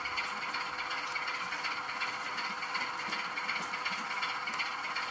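Model freight train running slowly on the layout: a steady rattle of small wagon wheels on the rails and faint clicks, over the steady hum of a DCC sound-fitted diesel locomotive.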